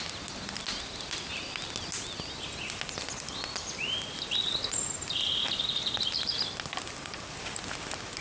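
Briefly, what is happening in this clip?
Small wood campfire crackling, with sharp irregular pops.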